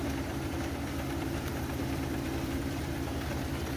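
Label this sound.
combine harvester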